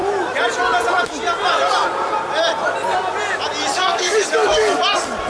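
Arena crowd chatter and shouted voices, with one sharp knock a little over a second in.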